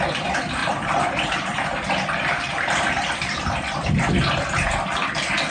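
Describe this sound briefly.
Thin stream of water running steadily from a bathtub tap and splashing into the empty tub.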